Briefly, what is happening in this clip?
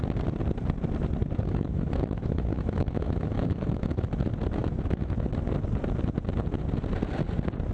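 Onboard sound of a KTM motorcycle at road speed: steady wind rush over the microphone with the engine running underneath.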